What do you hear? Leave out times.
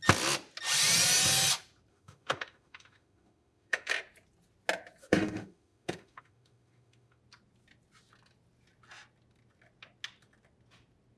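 Milwaukee cordless drill driver backing out the three Phillips screws that hold a refrigerator's freezer slide rail.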